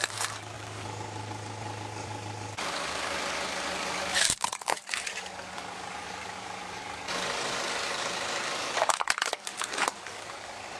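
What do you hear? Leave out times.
Car engine idling while its tyre rolls over hard plastic toys.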